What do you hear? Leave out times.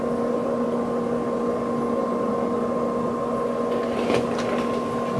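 A steady electrical hum with faint handling sounds as a leather handbag with gold chain straps is opened and looked into.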